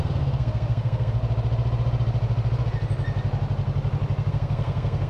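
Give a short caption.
Yamaha MT-03's 321 cc parallel-twin engine idling.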